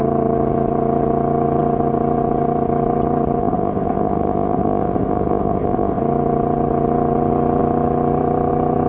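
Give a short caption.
Yamaha MT-10's crossplane inline-four running through a decat full exhaust system.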